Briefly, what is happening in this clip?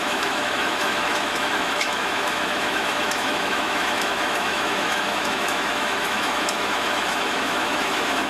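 Metal lathe running with its turning tool taking a skim cut along steel bar stock to clean off the mill scale.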